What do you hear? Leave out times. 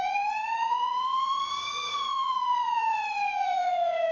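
Ambulance siren sounding a slow wail.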